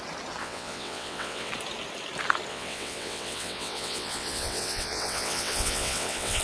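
A small stream trickling faintly, with a few low thumps near the end.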